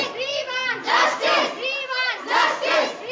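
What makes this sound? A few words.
crowd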